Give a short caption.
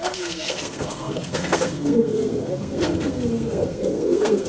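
Many pigeons in a loft cooing together, a steady overlapping chorus of low, wavering coos, with a few sharp clicks.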